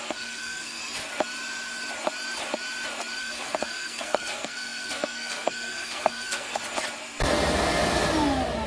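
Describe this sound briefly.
Corded Shop-Vac wet/dry vacuum running steadily as its nozzle is worked over a carpeted car floor mat: a whistle of air at the nozzle wavers up and down as it moves, with many small clicks of dirt pulled up the hose.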